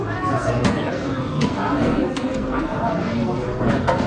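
Babble of many voices talking at once in a large hall, with a few sharp clicks and knocks among it.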